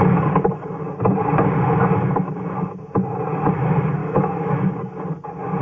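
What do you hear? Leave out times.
Sewer inspection camera's push cable being pulled back out of the pipe.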